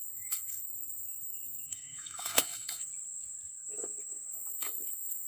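A single small splash or sharp tap at the creek's edge, about two seconds in, over a steady high-pitched hiss.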